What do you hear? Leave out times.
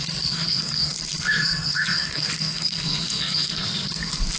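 Evening waterside nature sound: a steady high chorus of insects over a low steady hum.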